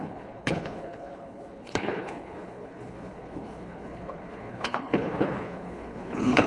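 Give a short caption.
Sharp metallic knocks and clinks, about eight irregular strikes, as tools and parts are handled at a car's front wheel hub and suspension.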